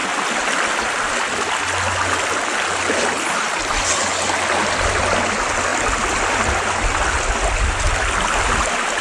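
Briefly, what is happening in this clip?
Steady rushing of a small river's flowing water.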